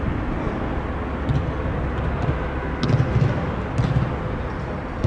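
Footballs being kicked and passed on grass: scattered short, dull thuds, several seconds apart, over a steady outdoor hiss.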